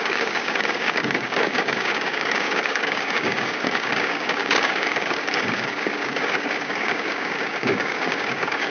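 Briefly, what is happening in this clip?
Rain pattering on a car's roof and windshield, heard from inside the car: a steady hiss full of fine drop ticks.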